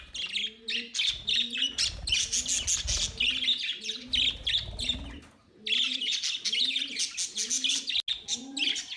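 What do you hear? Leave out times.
A flock of budgerigars chattering and warbling almost without pause, in quick high chirps with a few short breaks.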